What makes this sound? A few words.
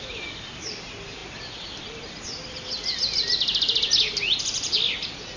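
songbird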